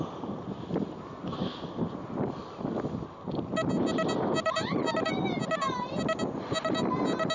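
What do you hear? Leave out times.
XP Deus metal detector sounding its target tone over a new £1 coin.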